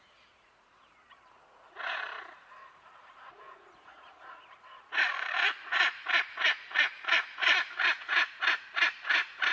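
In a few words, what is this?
macaw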